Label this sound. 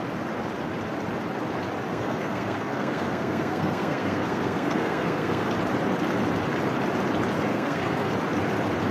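rain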